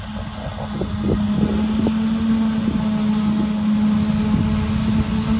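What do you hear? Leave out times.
Diesel engine of farm machinery running steadily, holding one even tone, with wind buffeting the microphone.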